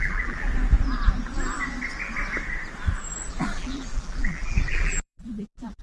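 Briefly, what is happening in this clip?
Small birds chirping in quick repeated trills, with low thumps and rumble underneath.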